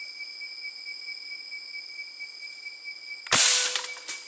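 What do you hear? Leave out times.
Night insects chirring steadily at several constant high pitches.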